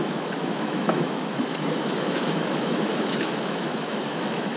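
Steady wash of surf and wind noise on the microphone, with a few small clinks and rustles of dive gear being handled.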